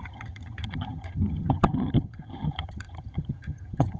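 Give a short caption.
Underwater noise of water moving and gurgling around a speargun-mounted camera as the diver swims, with a steady low rumble and scattered sharp clicks and knocks.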